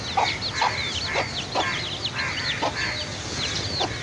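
A domestic hen with her brood of chicks: the chicks peep continuously in quick falling whistles, several a second, while the hen gives short low clucks about every half second.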